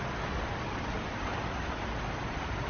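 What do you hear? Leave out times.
Heavy rain falling steadily, an even hiss with no breaks.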